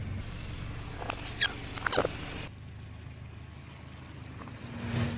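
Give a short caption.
A car tyre rolling slowly over small objects on concrete, crushing them with sharp cracks and crunches, several of them at intervals, over a low rumble from the car. The background changes abruptly several times between short clips.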